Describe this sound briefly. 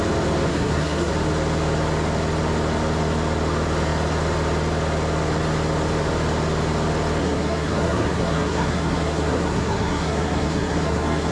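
Cessna 172's piston engine and propeller running steadily at climb power, heard from inside the cabin.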